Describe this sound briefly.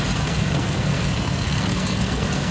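Antique farm tractor engine running steadily as the tractor drives past at a slow parade pace, a continuous low rumble.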